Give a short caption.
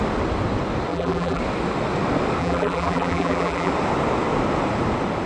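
Sea surf washing and churning against the rock ledge, a steady rushing noise, mixed with wind on the microphone.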